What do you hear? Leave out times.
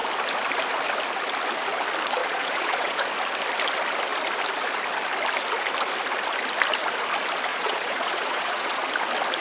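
Stream running: a steady, even rush of flowing water, with a few faint ticks.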